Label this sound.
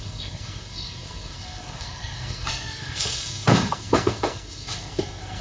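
knocks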